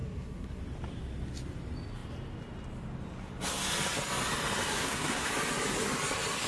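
Anar (flowerpot fountain firework) erupting: after a low background rumble, a sudden loud, steady rushing hiss of spraying sparks starts about three seconds in.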